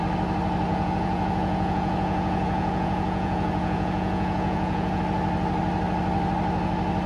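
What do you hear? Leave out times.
Engine-room machinery running steadily at constant speed: an even engine drone with a low hum and a higher steady tone, unchanging throughout.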